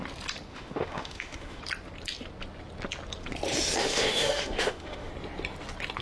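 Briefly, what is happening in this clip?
Close-miked eating of braised chicken.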